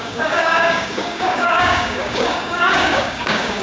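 Kickboxing sparring with gloves: men's voices without clear words, and one sharp slap of a strike landing about three and a half seconds in.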